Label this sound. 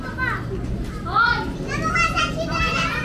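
children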